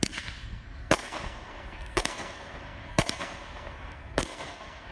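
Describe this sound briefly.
A consumer fireworks cake firing.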